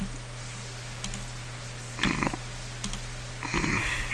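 Computer keyboard and mouse clicking, a few light taps, over a steady low hum.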